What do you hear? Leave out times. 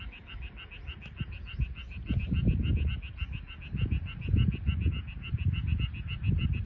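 A chorus of frogs calling, a dense, rapid pulsing that runs on without a break.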